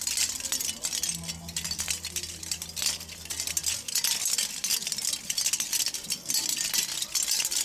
bonifazius, bürknerstr. - muschellampe
20.02.2009 17:00 muschellampe / shell lamp
Berlin, Deutschland